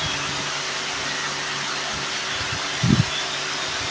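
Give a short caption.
Steady low background hiss with a faint hum, broken now and then by a few soft, short low thumps.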